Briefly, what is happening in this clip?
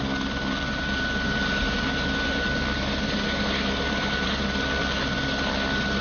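Airbus AS350 Écureuil single-engine turbine helicopter running on the ground: steady turbine and rotor noise.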